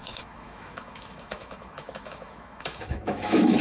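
Clicks on a laptop keyboard and trackpad: two sharp clicks just after the start, then a scatter of light key taps. Near the end a louder rushing noise builds.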